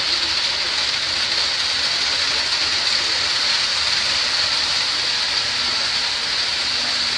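Steady high-pitched hiss of background room noise, even throughout with no distinct clicks or events.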